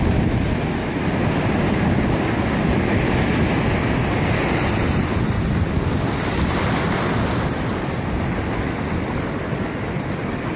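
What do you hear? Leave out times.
Surf washing steadily over a sandy beach, with wind buffeting the microphone.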